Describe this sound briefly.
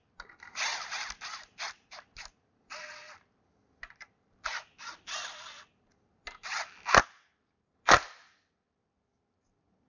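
Hand tools and metal parts being worked on a GM 3.6L V6 as the timing chain tensioner is fitted: scattered sharp metallic clicks and clinks, with a few short ratchet-wrench rattles, separated by quiet pauses.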